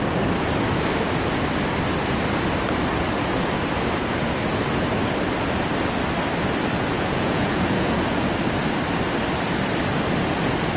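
Steady, unbroken rushing roar of whitewater river rapids.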